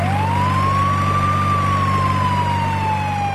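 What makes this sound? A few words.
siren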